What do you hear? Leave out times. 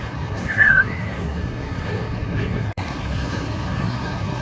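Outdoor city ambience.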